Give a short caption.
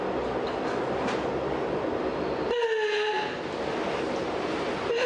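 A woman breaking into emotional crying on hearing that her pregnancy test is positive. A loud, steady rushing noise comes first.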